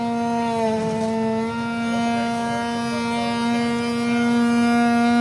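Brakes of a lifted pickup truck moaning steadily as it creeps down a steep rock slab: a sustained droning tone with a wavering higher line that sounds like bagpipes, which the caption puts down to wet brakes.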